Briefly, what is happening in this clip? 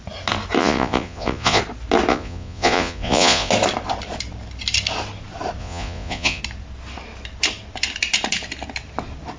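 A blade cutting and scraping the plastic sheath and insulation off a white electric cable, stripped by hand in clusters of short scrapes and clicks.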